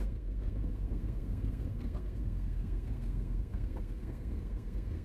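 Car driving slowly on a gravel road, heard from inside the cabin: a steady low rumble of engine and tyres on the stones. A hissing rush on top of it cuts off abruptly under half a second in.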